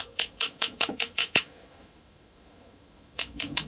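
A fingertip flicking a plastic syringe barrel to drive air bubbles up toward the needle while priming it. It makes a run of about nine sharp clicks at about five a second, then, after a pause, three more near the end.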